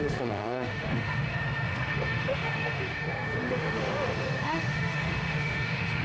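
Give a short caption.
Lockheed F-104 Starfighter jet engine running on the runway: a steady high whine over a low rumble.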